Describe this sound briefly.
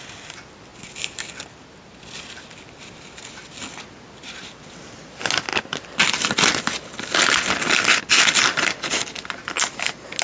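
Clear plastic bag crinkling and rustling as it is handled.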